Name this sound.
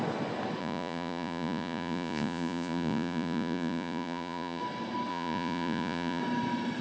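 train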